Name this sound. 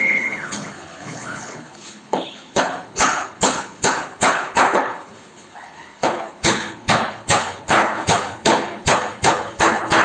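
knocking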